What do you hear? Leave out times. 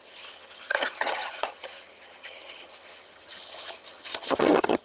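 Handling noise from a mask and a phone being moved about over fabric.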